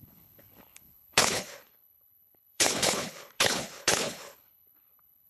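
Gunfire: one loud report about a second in, then three more in quick succession from about two and a half seconds in, each with a short echoing tail.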